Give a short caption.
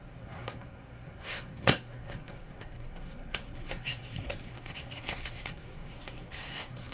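Plastic wrapping being torn and crinkled as a sealed trading-card box and its packs are opened by hand, with scattered sharp clicks and taps of cardboard and cards, over a steady low hum.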